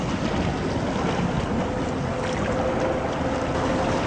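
Passing ferry Akashia, a 208 m Ro-Ro passenger ship: a steady low rumble of the ship and the water along its hull, with wind on the microphone. A faint steady tone joins about one and a half seconds in.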